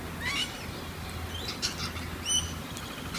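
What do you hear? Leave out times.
A flock of galahs calling: short, high calls at irregular intervals, several sliding down in pitch.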